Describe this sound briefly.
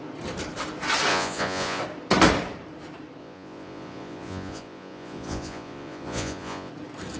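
Steel plates being slid, stacked and set down on a steel welding table.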